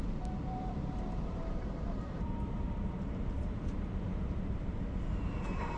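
Steady low rumble inside the cabin of an Airbus A321 taxiing, its jet engines at taxi power. Faint tones come in near the end.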